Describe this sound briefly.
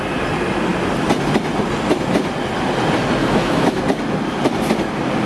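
TransPennine Express Class 802 trains running slowly through station trackwork, their wheels clicking over rail joints and points.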